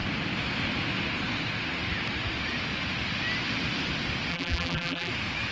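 Ocean surf breaking and washing up a sandy beach in a steady hiss, with wind gusting on the microphone.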